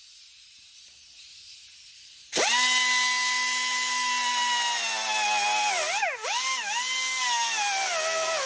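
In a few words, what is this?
cut-off tool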